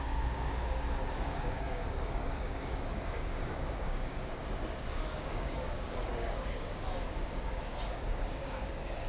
Cianjin District, Kaoshiung - inside the Trains
inside the MRT train, Sony PCM D50 + Soundman OKM II